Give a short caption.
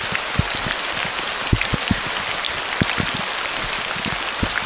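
Rain falling in woodland: a steady hiss with many single drops ticking close by on leaves.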